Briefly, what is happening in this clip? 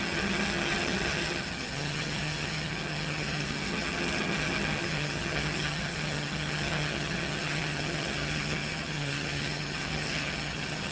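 Jet ski engine running, its pitch stepping up and down several times as the throttle changes, over a steady hiss of wind and water.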